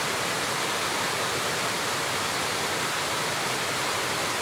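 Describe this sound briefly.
Steady tropical rain falling onto grass and a leafy shrub.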